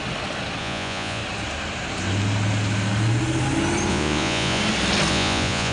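Road vehicles pulling away across a railroad crossing as traffic resumes: over a steady rumble, a truck engine comes in about two seconds in, getting louder and rising a little in pitch as it accelerates.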